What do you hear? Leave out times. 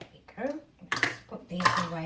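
Banana fritter batter being stirred in a plastic mixing bowl.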